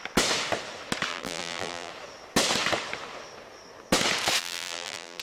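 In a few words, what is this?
fireworks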